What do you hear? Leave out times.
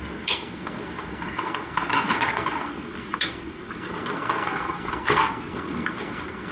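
Scattered knocks and clatter of heavy equipment being handled.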